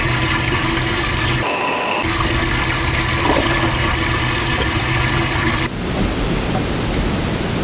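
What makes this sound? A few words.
ambient noise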